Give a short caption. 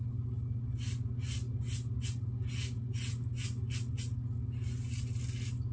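Double-edge safety razor scraping through lathered stubble in many short strokes, over a steady low hum.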